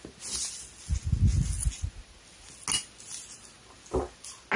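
Handling noises of gloved hands working two small cylindrical battery cells apart: a low rubbing rumble about a second in, one sharp click about three seconds in, and a couple of short knocks and rustles near the end.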